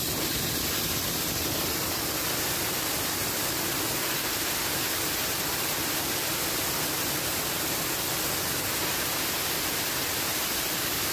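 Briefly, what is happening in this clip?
Fodder chopper driven by a 6.5 HP Matrik single-cylinder petrol engine, running at speed while chopping plant material: a steady, loud, rushing noise of engine and spinning blades.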